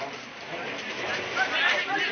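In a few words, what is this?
voices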